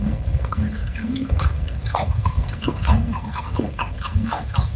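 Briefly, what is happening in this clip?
Raccoons chewing and crunching food, faint.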